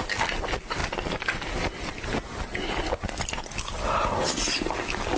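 Wet smacking, biting and chewing sounds of a man eating thick slices of raw salmon, a quick run of sharp wet clicks from lips and mouth.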